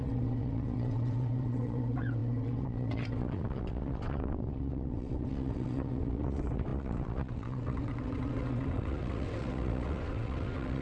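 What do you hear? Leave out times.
Steady low drone of the crab boat's engine, with scattered knocks and rattles as a wire Dungeness crab pot is handled and its crabs are shaken out onto the sorting table.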